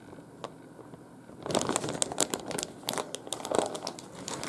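Clear plastic bags holding model-kit sprues crinkling as they are handled, a dense run of crackles starting about one and a half seconds in.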